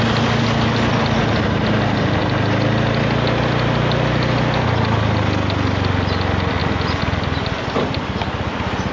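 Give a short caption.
Honda Scoopy i scooter's single-cylinder engine running on the move, with wind rushing over the microphone.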